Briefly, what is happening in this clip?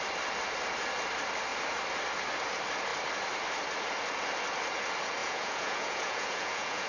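DB class 218 diesel-hydraulic locomotives running steadily at idle, a dense even engine noise with a few steady high tones.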